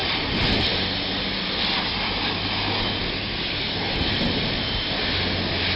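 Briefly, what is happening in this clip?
Car wash high-pressure wand spraying water onto a scooter: a loud, steady hiss, with a low hum underneath.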